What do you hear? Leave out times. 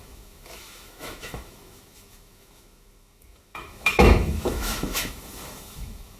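Metal motorcycle parts being handled and fitted by hand: scattered clinks and knocks, a near-silent pause.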